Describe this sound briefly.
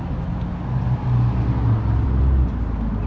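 Cars driving past on a town street, a steady traffic rumble that swells and fades as vehicles go by, with faint voices of passers-by.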